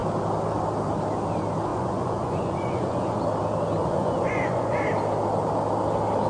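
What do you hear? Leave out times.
Steady distant rumble and hum of an airfield.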